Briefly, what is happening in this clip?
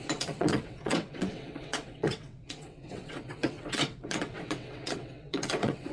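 A spoon stirring and scraping through thick, foamy slime in a plastic tray: irregular runs of wet, sticky clicks and squelches with short pauses between.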